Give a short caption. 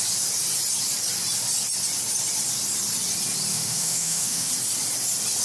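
A roosting colony of bats squeaking continuously: a dense, high-pitched chatter of many short calls overlapping at once.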